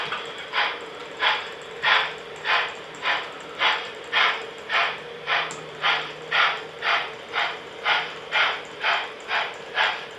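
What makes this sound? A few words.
model locomotive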